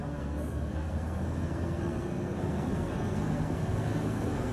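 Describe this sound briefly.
Hyundai Aero City 540 bus's diesel engine accelerating under load.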